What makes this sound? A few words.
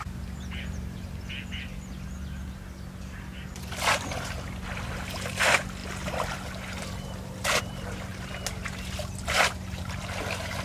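water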